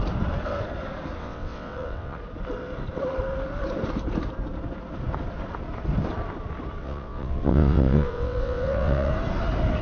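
Sur-Ron Light Bee X electric dirt bike riding along a trail: the motor's whine wavers in pitch with the throttle and climbs again near the end, over rumbling wind on the microphone and tyre noise. The rumble swells loudest about seven and a half seconds in.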